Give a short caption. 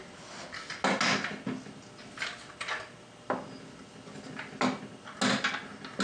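Metal bar clamps being set and tightened around a glued wooden box: irregular clacks and clicks of the clamp bars and jaws.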